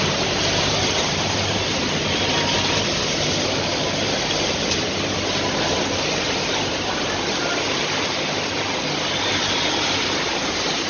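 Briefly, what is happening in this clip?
Steady machine din of a garment factory floor, with many industrial sewing machines running and a low hum underneath.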